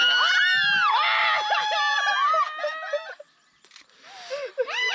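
Several high-pitched human shrieks and squeals overlapping, gliding up and down in pitch for about three seconds. After a short pause comes one more rising and falling shriek near the end.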